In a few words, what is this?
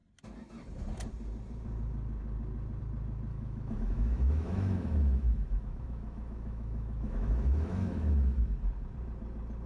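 diesel engine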